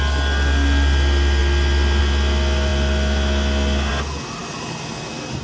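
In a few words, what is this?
CNC cutter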